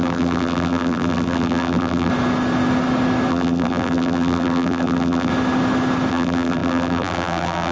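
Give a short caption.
Large farm-tractor diesel engines running at steady revs under load, a held engine hum over dense machinery noise.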